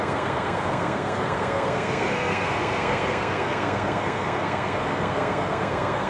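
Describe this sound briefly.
KiHa 40 diesel railcar standing at a platform with its diesel engine idling steadily.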